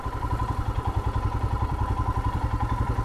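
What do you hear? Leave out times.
Royal Enfield Himalayan's single-cylinder engine running as the motorcycle is ridden, heard from the rider's seat.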